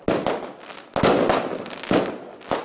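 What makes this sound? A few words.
fireworks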